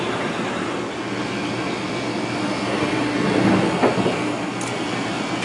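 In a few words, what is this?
heavy machinery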